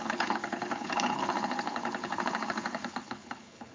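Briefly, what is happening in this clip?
Wooden treadle spinning wheel running while spinning wool, making a rapid, steady mechanical clatter.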